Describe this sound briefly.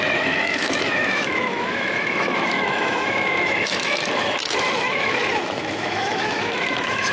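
Small RC crawler's brushless electric motor and geartrain whining, rising and falling in pitch with the throttle, with sharp clicks and crunches of its tyres on rock.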